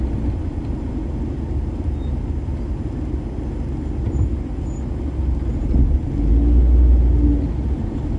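Road traffic and the car's own running noise heard from inside the car: a steady deep rumble that swells a little about six and a half seconds in.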